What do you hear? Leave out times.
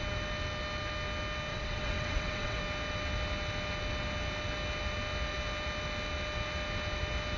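Electric ducted-fan motor of a Robbe MiG-15 model jet, heard from a camera on board in flight: a steady high whine over rushing air.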